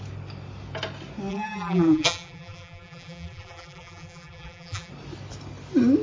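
A utensil clinking and scraping against a pan of rice as some is scooped up to taste, with a few sharp clicks. A woman hums an appreciative 'mmm' twice while tasting: a short falling one about a second in, and a longer wavering one near the end.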